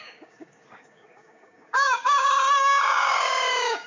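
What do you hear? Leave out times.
Heritage-breed roosters crowing one after another: a Dorking, barred Amrock roosters and a Proveis-Ultental rooster.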